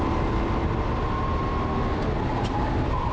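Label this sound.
kart engine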